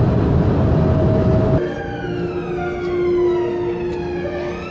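A low rumble with a steady hum, cut off about two seconds in by a siren wail: a many-toned pitch that falls slowly for about three seconds, then rises again near the end.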